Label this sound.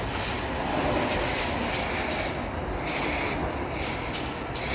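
footsteps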